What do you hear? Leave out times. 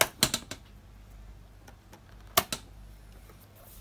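Plastic hard drive bay cover on the underside of a Lenovo IdeaPad 510 laptop being pried up by fingers.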